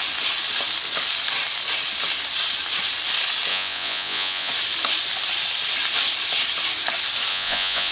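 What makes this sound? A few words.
frying food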